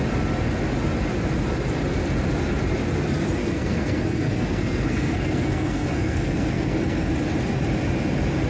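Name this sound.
construction machinery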